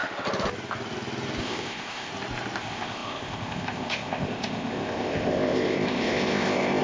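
Small motor scooter engine running, growing steadily louder toward the end, with one sharp click about three and a half seconds in.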